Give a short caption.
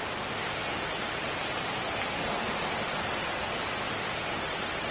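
Insects chirping steadily, a faint high pulsing in an even rhythm over a soft background hiss.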